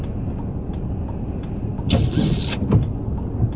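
Low, steady car rumble heard inside the cabin, with a brief hissing swish about two seconds in.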